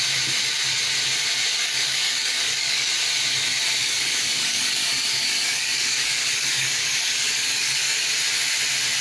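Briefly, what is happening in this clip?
Lego Technic gear train driven by an electric motor, running with a steady whir and hiss and a few faint clicks.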